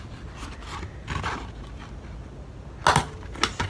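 Paper strip and paper plate rustling lightly as they are handled, then a tiny stapler snapping shut through the strip and plate: a sharp, loud click about three seconds in and a second, softer click about half a second later. The little stapler takes a hard push to drive the staple.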